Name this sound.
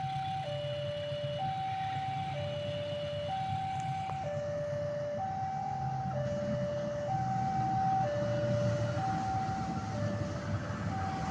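level crossing alarm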